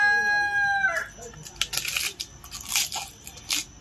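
A rooster crowing, its call held steady and then falling away about a second in. This is followed by a few sharp crunching noises about two to four seconds in.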